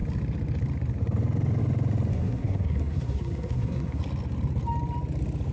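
Bajaj CT 100's small single-cylinder four-stroke engine running at low speed as the motorcycle is ridden. It pulls a little harder from about a second in and eases back near three seconds.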